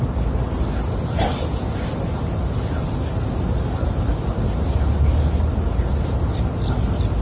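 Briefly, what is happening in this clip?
Insects chirping in a steady, unbroken high-pitched pulsing trill, with a few faint clicks scattered through it.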